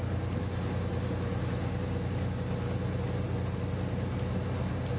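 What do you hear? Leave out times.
Cabin sound of a KiHa 40 series diesel railcar under way.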